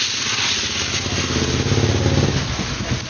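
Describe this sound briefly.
Garden hose pistol nozzle spraying a fan of water onto leaves and wet pavement: a steady hiss with splashing.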